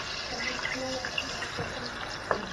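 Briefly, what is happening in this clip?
Chicken strips frying in hot oil, a faint steady sizzle.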